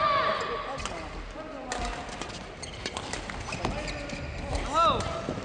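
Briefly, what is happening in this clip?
Badminton play in an indoor hall: rackets hitting the shuttlecock in sharp cracks and court shoes squeaking on the floor, over voices in the hall.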